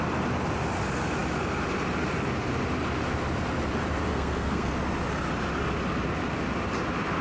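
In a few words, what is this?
traffic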